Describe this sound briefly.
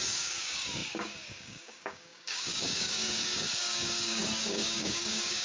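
Angle grinder with a sanding disc sanding a small wooden block: a few light wooden knocks.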